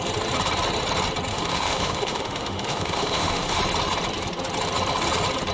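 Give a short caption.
Longarm quilting machine running with its stitch regulator on, the needle stitching at a rapid, even rate while it is guided around a small pebble shape in free-motion quilting.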